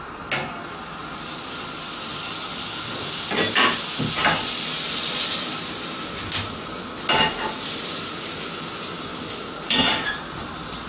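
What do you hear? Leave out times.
Butter sizzling as it melts in a hot frying pan: a knock as it goes in.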